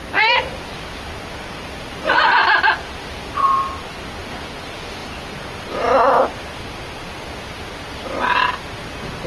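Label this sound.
parrot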